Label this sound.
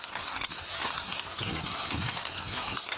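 applause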